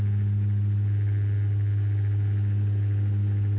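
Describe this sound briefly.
Cabin drone of a De Havilland Canada Dash 8-400's Pratt & Whitney Canada PW150A turboprop and six-blade propeller, heard beside the engine during the climb after take-off: a loud, steady low hum.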